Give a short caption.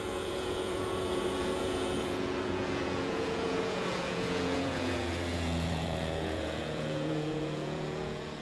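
Two microlight aircraft flying low past, their engines and propellers droning together.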